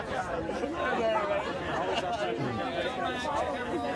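Several people talking at once at a distance: overlapping conversation in which no single voice stands out.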